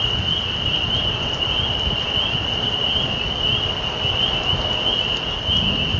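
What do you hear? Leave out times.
A steady, high-pitched chorus of calling animals runs on without a break over a faint hiss.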